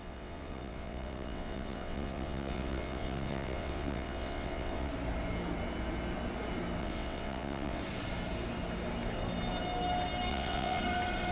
Longshan Temple Station, Taipei city - in the MRT station
Taipei City, Taiwan